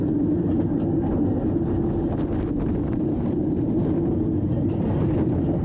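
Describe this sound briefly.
Gerstlauer Euro-Fighter roller coaster train rolling along its steel track, a steady loud rumble of the wheels.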